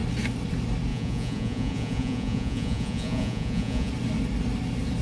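A Honda Civic's engine idling, a steady low hum, with a single sharp click just after the start.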